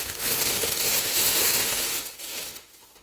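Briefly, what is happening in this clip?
Thin plastic bag crinkling and rustling as a power supply is slid out of it by hand.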